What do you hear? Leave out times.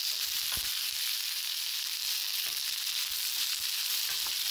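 Sliced onions, curry leaves and dry red chillies sizzling steadily in hot oil in a small stainless steel pan while a wooden spoon stirs them, with scattered small clicks. This is the tempering (thalippu) for sambar, the onions being sautéed.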